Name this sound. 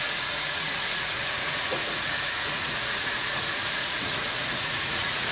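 steam locomotive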